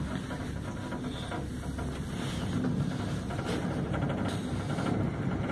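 Steady low rumble inside a moving gondola cable-car cabin as it travels along the ropeway, with a few faint knocks. It grows slightly louder about halfway through.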